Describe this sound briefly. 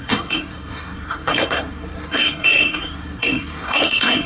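Kitchenware clinking: about a dozen sharp, ringing strikes of dishes and utensils at uneven intervals, with a steady low hum underneath.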